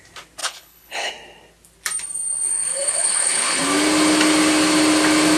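A few light knocks, then a click about two seconds in as the wood lathe is switched on; its motor spins up with a rising whine and settles to a steady run, turning a cloth buffing wheel.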